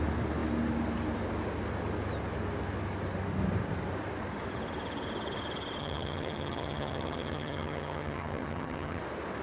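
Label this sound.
stream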